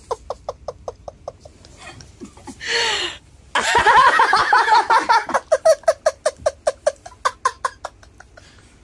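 A man laughing hard in quick, rhythmic bursts of about five a second. The laughter swells to a louder outburst about three and a half seconds in and dies away near the end.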